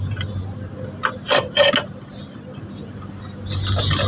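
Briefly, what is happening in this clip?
Hand ratchet and socket clicking, with sharp metal clinks of tools against a scooter's front shock absorber mount, in irregular bursts.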